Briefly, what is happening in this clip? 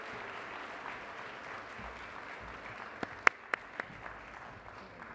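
Audience applauding.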